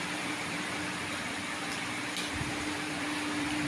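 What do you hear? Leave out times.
Steady low hum with an even hiss from a running electric fan.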